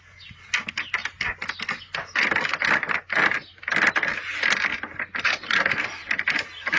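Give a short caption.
Plastic tailgate trim panel of a BMW X5 F15 creaking and crackling in quick runs of clicks as a hand presses and rocks it.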